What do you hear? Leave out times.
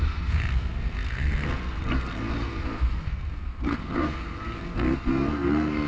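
On-board sound of a dirt bike being ridden hard: the engine note climbs and drops again and again as it revs up through the gears, with wind buffeting the microphone.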